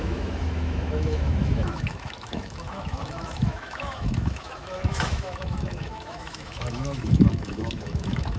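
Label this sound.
engine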